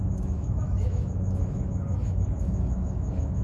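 A cricket chirping steadily, about five short high chirps a second, over a low rumble.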